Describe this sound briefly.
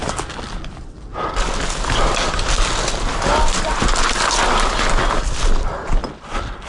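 Footsteps crunching through dry leaf litter and a body pushing through dry, twiggy brush, with irregular crackling and rustling of leaves and snapping twigs. Low voices come in briefly in places.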